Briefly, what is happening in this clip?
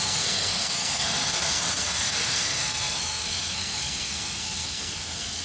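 Small military generator turbine engine in a Ford tractor running with a steady high whine over a jet-like hiss.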